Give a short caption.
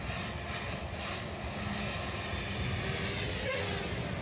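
Warp 360 radio-controlled 3D helicopter, fitted with Pro 3D rotor blades under test, flying at a distance with a steady high rotor whine over wind noise on the microphone.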